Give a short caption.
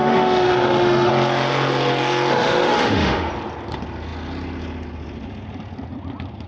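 Mud-racing pickup truck's engine held at high revs for a long run with small pitch wobbles.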